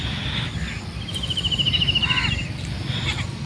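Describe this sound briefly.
Wild birds calling from the trees.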